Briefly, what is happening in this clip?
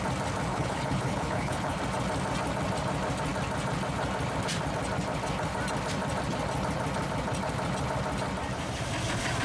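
Vintage single-cylinder stationary engines with large flywheels running steadily.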